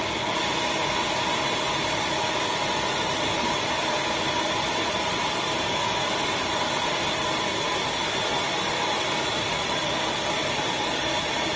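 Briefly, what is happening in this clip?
Vacuum motor of a leaf-casting suction setup running steadily, an even whine over a rush of air, pulling wet paper pulp into the gaps of a comic book's paper wrap.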